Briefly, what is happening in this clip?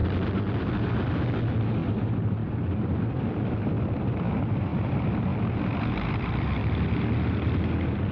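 Several Avro Lancaster bombers' four-engine, Rolls-Royce Merlin propeller drone as the aircraft taxi on the airfield. The loud, steady drone swells and fades as individual aircraft pass close by.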